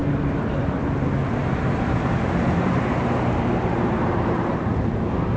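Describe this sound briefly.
Steady low engine drone with a few held low tones, under wind noise on the microphone.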